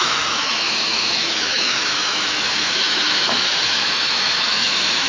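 Steady, faint hiss with no clear event, broken only by a couple of faint ticks.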